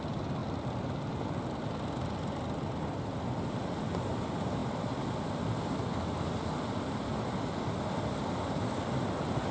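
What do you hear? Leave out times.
Steady rushing noise of sea surf and wind, mixed with the running motors of outrigger fishing boats heading out through the waves.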